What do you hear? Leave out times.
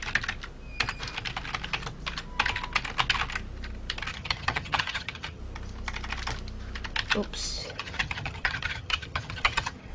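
Computer keyboard being typed on in quick runs of keystrokes with short pauses, as a username and password are entered, over a steady low hum.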